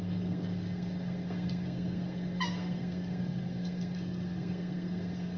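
A small dog gives a single short, high-pitched whimper a little under halfway through, over a steady low hum.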